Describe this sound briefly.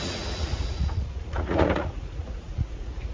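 Night forest ambience.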